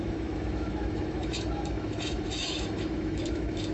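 Cat eating fish off a steel plate: short clicks and metallic clinks of chewing and the plate, in small clusters from about one and a half seconds in, loudest near the middle, over a steady low hum.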